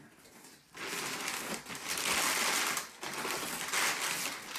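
Crumpled brown kraft packing paper crinkling and rustling as it is pulled out of a cardboard shipping box. It starts about a second in and is loudest around the middle.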